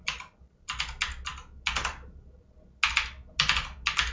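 Computer keyboard being typed on: about ten separate keystrokes at an uneven pace, with a pause of about a second in the middle.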